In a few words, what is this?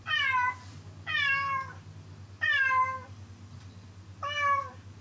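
cat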